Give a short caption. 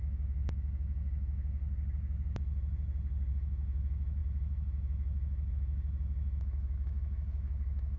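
Turbocharged 6.2L Detroit Diesel V8 in a 1982 Chevrolet K20 pickup, heard from the cab.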